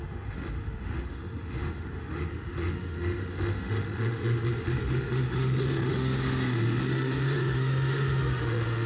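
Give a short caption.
Diesel farm tractor pulling a sled at full throttle.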